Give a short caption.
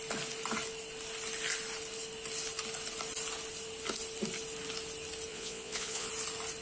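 Wooden spoon stirring a thick creamed butter and sugar mixture in a glass mixing bowl, with faint, irregular soft taps and scrapes. A steady faint hum runs underneath.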